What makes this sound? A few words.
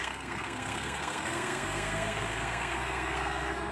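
tractor engine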